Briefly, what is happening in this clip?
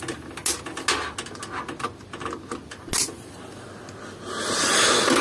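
Scattered light clicks and taps of a motherboard and its cable plugs being handled and unplugged inside a steel PC case.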